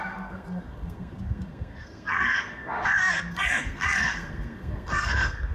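A bird calling: one call just after the start, then five more calls from about two seconds in, spaced roughly half a second to a second apart.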